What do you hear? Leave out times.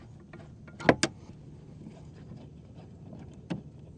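Irregular sharp clicks and taps of a screwdriver working stainless steel screws out of an acrylic mounting plate, over a steady low hum.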